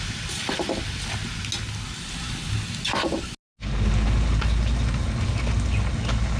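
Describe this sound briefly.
A metal spatula scraping and stirring shredded young coconut simmering in coconut water in a wok on a wood-fired stove: a few short scrapes.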